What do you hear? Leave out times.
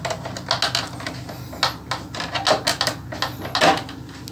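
Plastic clicks, taps and rattles as the plastic cover over a split AC indoor unit's control board is handled and pulled off.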